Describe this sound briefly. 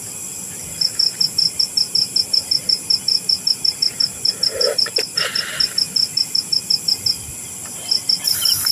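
A cricket chirping.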